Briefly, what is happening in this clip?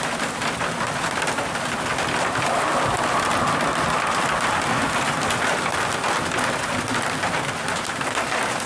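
Steady thunderstorm rain, a dense patter of drops.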